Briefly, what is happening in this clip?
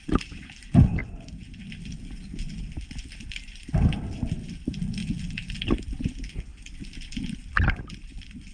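Underwater sound picked up by a diving camera: water rushing and sloshing, with irregular knocks and thumps.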